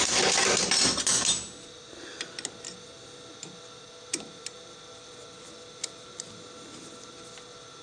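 Small metal tools clattering together for about a second and a half as an allen key is picked out, then a few light metallic clicks as the hex key is fitted into the centre screw of a shop-made expanding mandrel on the lathe.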